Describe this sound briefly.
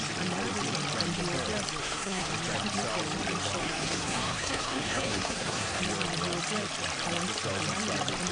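Steady, unbroken rushing sound like running water from a flowing stream.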